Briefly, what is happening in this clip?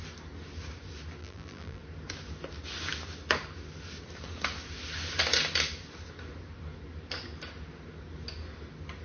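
Wooden coloured pencils being taken from a cardboard box and laid out on a table: scattered clicks and light clatter of pencils knocking together and on the tabletop, with two brief rustling scrapes, over a low steady hum.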